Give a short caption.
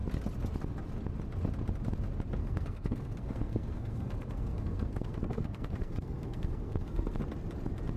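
Boeing 737-300 on its landing roll, heard from the cockpit: a steady rumble of engines and wheels with many irregular knocks and rattles from the runway.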